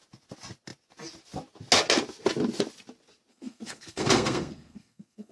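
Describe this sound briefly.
A cardboard trading-card hobby box (2016 Panini Immaculate Baseball) being handled on a table: scattered taps, scrapes and rubs as it is touched and moved.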